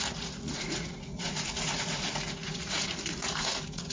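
Pink mailer packaging crinkling and rustling as it is handled and opened, with many small crackles.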